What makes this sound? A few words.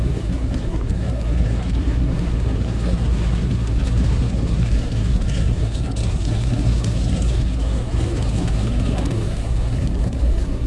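propeller aircraft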